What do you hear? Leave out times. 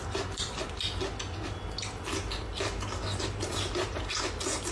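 A person chewing crunchy food close to the microphone, a green chili pepper bitten from the chopsticks: irregular crunches and wet mouth clicks throughout, over a steady low hum.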